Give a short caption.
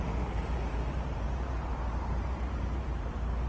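Turbocharged 4G63 four-cylinder of a Mitsubishi Lancer Evolution VI Tommi Mäkinen Edition idling steadily through its sports muffler with a large-diameter tailpipe.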